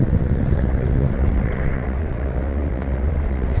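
Wind buffeting the microphone, a steady low rumble with a hiss, outdoors by the water.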